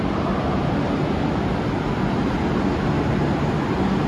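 Comeng electric multiple-unit train pulling into the platform, a loud steady rumble of wheels on rails and traction motors with a low hum underneath.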